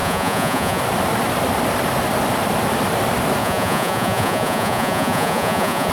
玉門關, 種瓜坑, Puli Township - small waterfall
streams, small waterfall
Zoom H2n MS+ XY
Nantou County, Taiwan, 18 May 2016